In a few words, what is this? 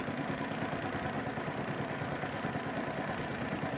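boat engine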